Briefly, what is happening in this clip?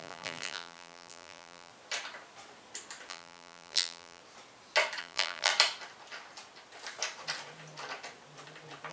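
Hands picking at and handling a new vacuum cleaner's plastic tube and its packaging: irregular clicks, ticks and crinkles, with a few sharper snaps.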